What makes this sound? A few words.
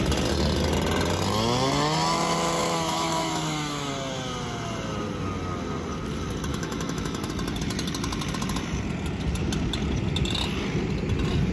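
rescue saw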